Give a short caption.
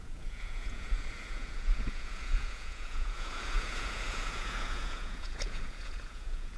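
Small ocean surf washing and fizzing up a sand beach, with wind buffeting the microphone in a low, uneven rumble and a few faint clicks late on.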